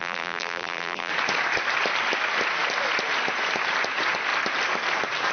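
A theatre audience applauding, with dense, steady clapping.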